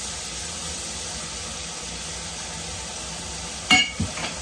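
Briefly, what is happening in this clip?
Kitchen tap running into the sink while dishes are washed by hand, with sharp clinks of dishes knocking together several times.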